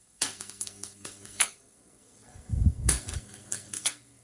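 High-voltage arc from a single-MOSFET flyback transformer driver crackling in irregular sharp snaps, with a steady low hum from the driver underneath. A few dull low thumps come about halfway through.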